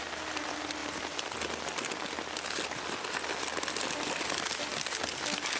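Heavy rain drumming on the tent fabric overhead: a dense, steady patter of many fine drops.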